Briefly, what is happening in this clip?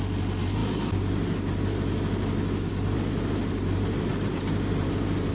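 A backhoe loader's diesel engine running steadily throughout, with people's voices faintly underneath.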